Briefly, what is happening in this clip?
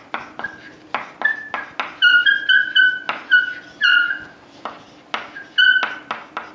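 Chalk writing on a blackboard.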